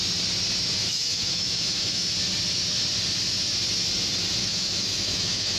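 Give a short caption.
Panasonic welding robot arc welding with its wire-fed torch.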